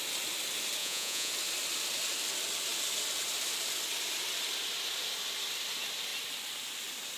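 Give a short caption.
Heavy rain with the rush of muddy floodwater.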